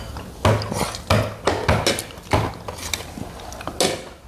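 Metal spoons and forks clinking against bowls and plates while eating: a string of sharp, irregular clinks, roughly one every half second.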